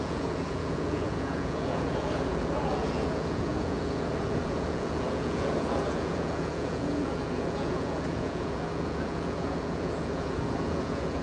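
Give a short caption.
Fire truck's diesel engine running steadily with the aerial ladder's platform raised, a constant low drone, with indistinct voices over it.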